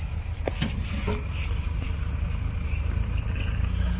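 Jeep Grand Cherokee's engine running at low revs as it crawls slowly down over loose rocks, a steady low rumble. There are a few sharp clicks about a second in, from stones shifting under the tyres.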